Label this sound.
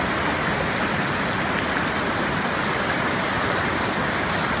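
stream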